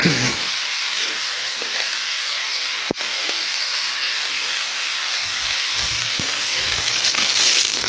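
Rain falling on an open fabric umbrella held overhead: a steady hiss that grows a little louder near the end, with one sharp click about three seconds in.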